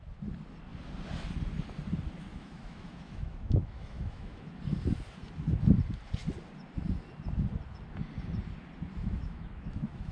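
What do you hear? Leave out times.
Wind buffeting the microphone in irregular low gusts, with a few sharp scuffs or knocks.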